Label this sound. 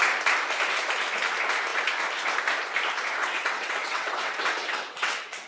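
audience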